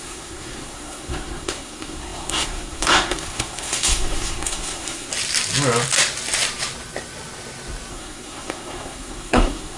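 Plastic packaging crinkling and rustling as it is handled, with a few sharp clicks.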